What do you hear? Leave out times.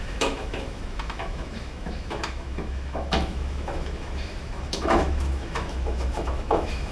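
Scattered light clicks and knocks from car door parts being handled by hand.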